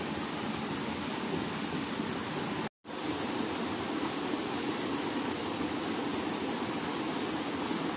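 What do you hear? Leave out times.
Steady rushing of running water, like a stream or small waterfall.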